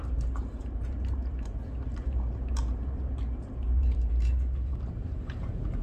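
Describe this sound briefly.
Small dogs (Shih Tzus) chewing dry food from their bowls: scattered, irregular crunches and clicks, over a low steady hum.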